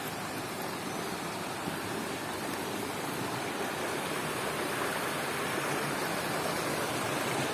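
Shallow mountain stream running over rocks: a steady rush of water that grows gradually louder toward the end as a small cascade between boulders comes close.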